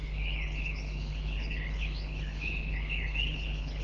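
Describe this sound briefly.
Dense, high-pitched peeping of northern goshawk nestlings begging while being fed, over a steady low electrical hum.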